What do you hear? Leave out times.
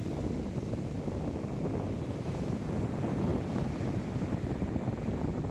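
Ocean surf breaking and washing up a sandy beach, with wind buffeting the microphone in a loud, low, fluttering rumble.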